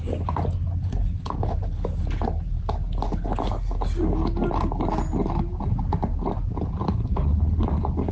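English bulldog gnawing on a large deer antler chew: irregular scraping and clicking of teeth on hard antler.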